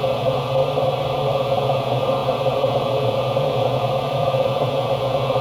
Court-St.-Étienne, Belgique - Gas treatment
This plant is a place where odour is added to the gas. Normally, the gas has no special odour ; to be detected by people in case of emergency, an odour is artificially added. The sound is a very high pressure gas pipe.